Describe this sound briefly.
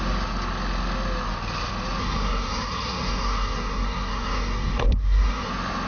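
Engine of a homemade 4x4 backhoe excavator running steadily while the boom digs, with a faint whine that wavers in pitch.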